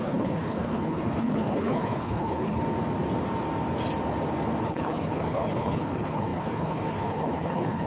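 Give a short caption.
Tobu 10030 series electric train heard from inside the car while running at steady speed. Wheels rumble on the rail under a steady motor whine.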